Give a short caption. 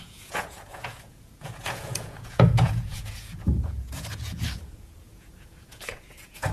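Papers and photographs handled in a cardboard box.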